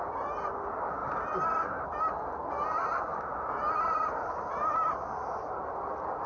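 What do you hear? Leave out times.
A large flock of white laying hens calling in a dense, steady hubbub.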